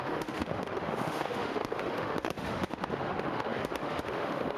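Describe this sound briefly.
Dense barrage of privately launched fireworks: rockets and shells going off in quick succession, with many overlapping bangs and crackles and no pause.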